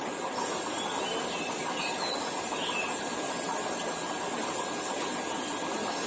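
Steady rushing hiss of an aquarium's water pump and filter flow, with a few faint, short, high chirps about one and a half to two and a half seconds in.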